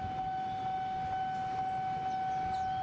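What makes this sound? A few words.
freight train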